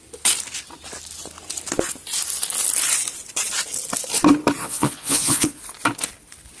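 Wet cast net rustling and crackling as hands work through the mesh on a concrete path to free caught fish, with scattered sharp clicks and light taps.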